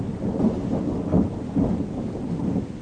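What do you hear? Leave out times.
Thunder rolling through a thunderstorm with rain falling.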